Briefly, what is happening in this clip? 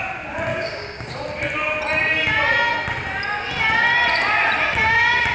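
A basketball dribbled and bouncing on a hardwood gym floor, with short impacts scattered throughout. Players' and onlookers' voices call out indistinctly the whole time.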